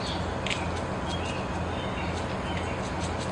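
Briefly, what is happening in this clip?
Small birds chirping in short, scattered calls over a steady outdoor rush, with faint quick ticks.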